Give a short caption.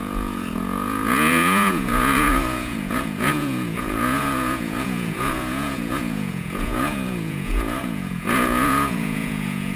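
2009 Yamaha YZ250F four-stroke single-cylinder motocross bike ridden hard, its engine revving up and falling back over and over through the corners and straights, with several loud full-throttle pulls. Heard from the rider's helmet.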